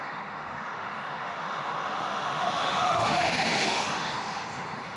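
A road vehicle passing by, growing louder to a peak about three to four seconds in and then fading, over a steady hiss.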